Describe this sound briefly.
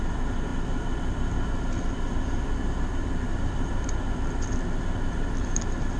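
Steady hum and whir of two room air conditioners, with a fast, even ripple in loudness.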